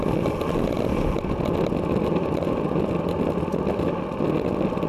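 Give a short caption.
Wind rushing over the microphone of a bicycle-mounted action camera at racing speed, mixed with tyre and road rumble on concrete, with frequent small clicks and rattles from bumps in the road.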